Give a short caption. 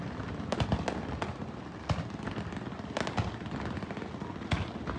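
Fireworks display.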